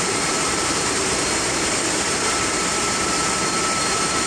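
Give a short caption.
Gas burner's combustion-air blower running steadily: an even rushing noise with a constant high whine, with the burner lit.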